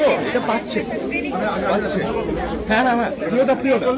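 Several people talking at once, their voices overlapping in a loud chatter.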